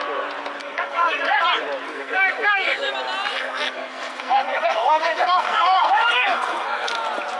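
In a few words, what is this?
whistle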